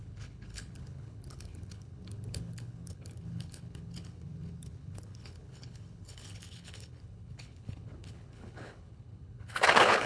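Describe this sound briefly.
Rubber balloons being handled and cut with scissors.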